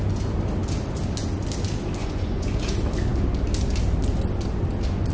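A Weimaraner moving about on a hard floor: irregular light clicks and wet ticks as it walks up and sniffs, over a steady low hum.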